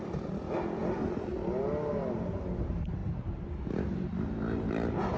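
City traffic and road noise from a moving taxi: a continuous low rumble. There is a brief pitched sound that rises and falls about one and a half seconds in, and another rising pitched sound about four and a half seconds in.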